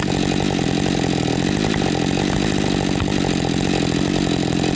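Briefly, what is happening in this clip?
Husqvarna 550 XP Mark II two-stroke chainsaw running continuously at high revs, its pitch dipping and recovering again and again as it works through wood.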